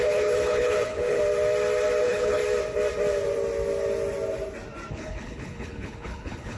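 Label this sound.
train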